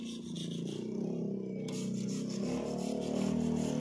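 The engine of a 15 kVA generator set running, a steady rapid clatter that grows a little louder toward the end.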